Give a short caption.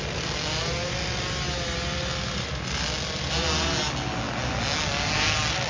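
A pack of motocross dirt bikes racing on a dirt track, their engines revving up and down with several overlapping rising and falling whines.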